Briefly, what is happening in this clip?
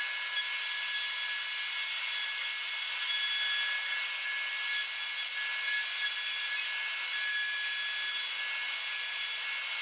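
Router table's motor running steadily with a high-pitched whine, its bearing-guided finger bit trimming and separating parts of 10 mm engineering plastic.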